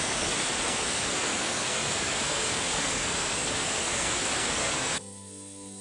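Pressure cooker whistle: a loud hiss of steam venting through the weight valve, the first whistle showing the cooker has come up to pressure with the cluster beans boiling inside. It lasts about five seconds and cuts off suddenly.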